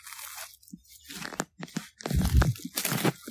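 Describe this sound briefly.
Footsteps crunching through dry fallen leaves.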